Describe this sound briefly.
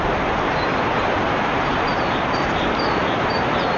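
Steady rushing outdoor background noise.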